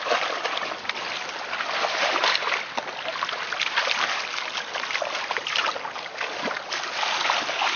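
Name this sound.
water splashing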